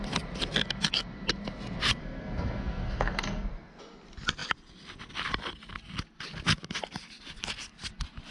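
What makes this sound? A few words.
machine hum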